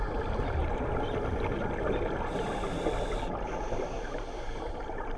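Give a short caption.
Underwater scuba-dive sound.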